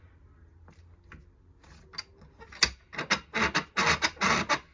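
Steel bench vise wound in by its handle, squeezing a new rubber bush into the bottom eye of a motorcycle rear shock absorber. There is a sharp metallic click near the middle, then a quick run of short scraping strokes for about two seconds.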